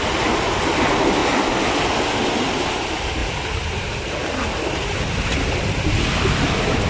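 Small sea waves breaking and washing up a sandy beach in a steady wash of surf, with wind rumbling on the microphone.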